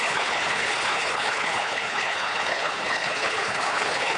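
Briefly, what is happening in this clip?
Diesel express train passing close by.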